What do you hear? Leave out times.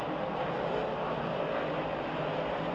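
A field of 358 dirt modifieds, small-block V8 race engines, running together as one steady, dense engine sound.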